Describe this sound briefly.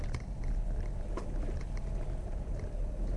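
Jeep Renegade driving on a dirt road: a loud, steady low rumble of tyres and wind, with scattered knocks and rattles from the rough surface.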